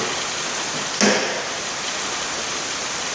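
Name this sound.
welding tool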